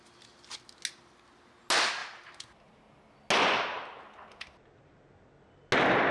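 Hydrogen-oxygen (HHO) gas trapped in soap bubbles going off as it is lit with a long-nosed lighter: three sharp bangs, the second about a second and a half after the first and the third about two and a half seconds later, each with a short fading tail. A couple of light clicks come before the first bang.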